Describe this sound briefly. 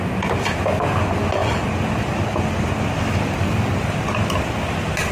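A pot's plastic lid and chopsticks clicking and knocking against the pot.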